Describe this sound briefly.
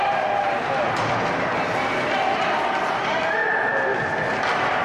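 Ice hockey game sounds: voices calling and shouting across the rink, with sharp knocks and thuds from sticks, puck and players hitting the boards.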